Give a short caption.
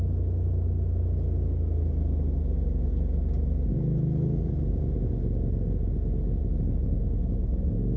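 Polaris RZR side-by-side engine running under load on a rough trail, its pitch rising and falling over and over as the throttle is worked.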